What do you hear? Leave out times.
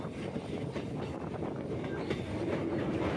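Passenger train running at speed, heard from an open coach doorway: wheels rumbling and clacking on the track, with wind.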